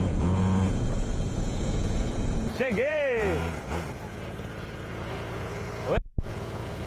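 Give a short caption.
A pocket bike's small engine running and revving as it is ridden along the street, its pitch climbing and dropping with the throttle, with wind rushing over the microphone.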